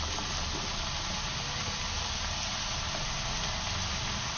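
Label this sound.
deep frying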